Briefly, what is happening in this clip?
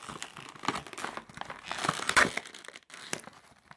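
Cardboard-and-plastic toy blister packaging being torn and crinkled open by hand.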